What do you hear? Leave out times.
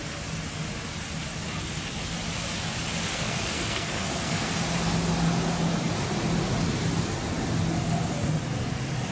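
City buses driving by on a wet road.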